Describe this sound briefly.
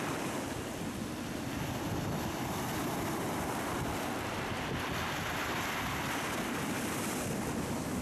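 Sea waves breaking and washing up a pebble beach.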